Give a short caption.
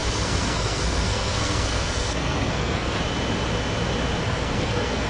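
Steady rushing noise of a wet indoor fish market hall, strongest in the low end.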